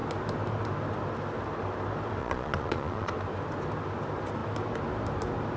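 Light scattered clicks and taps of a small hard-plastic toy piece being handled and turned over in the hands, a cluster about halfway through and more near the end, over a steady low hum and hiss.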